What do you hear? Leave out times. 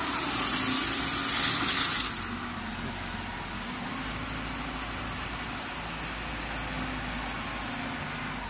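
Self-loading concrete mixer truck's diesel engine running under load, its pitch rising as the loader bucket is raised. Early on, a loud crunching hiss of the bucket pushing into gravel. Later, a spell of hiss with sharp clicks of stones rattling and falling as the bucket goes up to the drum's hopper.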